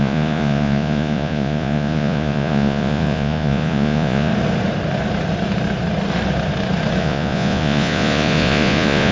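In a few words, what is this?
kart engine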